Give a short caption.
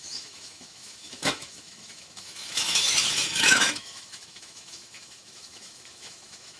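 Scattered metallic clinks and knocks from handled metal parts.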